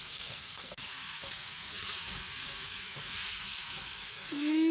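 Vegetables sizzling in hot oil in a wok, stirred with a wooden spatula, with one sharp knock about a second in. Near the end a voice hums a long "mmm".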